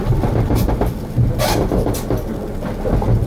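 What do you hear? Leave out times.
A boat at sea.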